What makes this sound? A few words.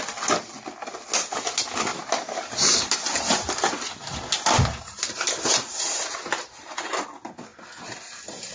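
plastic packaging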